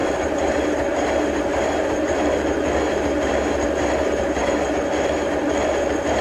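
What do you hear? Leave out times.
Horizontal milling machine taking a cut with a reground horizontal mill cutter on the arbor: a steady running hum with a constant tone under the clatter of the teeth biting the work. The cutter is being tried out after regrinding and is still not completely round.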